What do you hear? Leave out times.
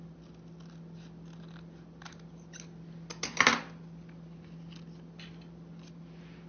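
Small craft scissors snipping through thin patterned paper: a run of light snips.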